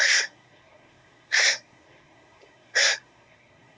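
A woman gives three sharp, voiceless breaths into the microphone, evenly spaced about a second and a half apart. They are part of a chanted Maya spirit-calling ritual.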